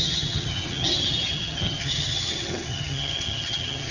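Repeated high-pitched animal calls, about one a second, each a short hiss that settles into a steady thin tone, over a low rumble. A single sharp click comes near the end.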